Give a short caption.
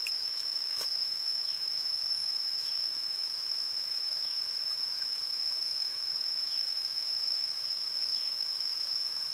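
Insects in the forest holding one steady, high-pitched drone, with scattered short clicks and brief chirps over it.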